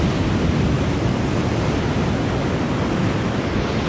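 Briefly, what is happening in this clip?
Gulf surf breaking and washing up a sandy beach in a steady rush, with wind buffeting the microphone.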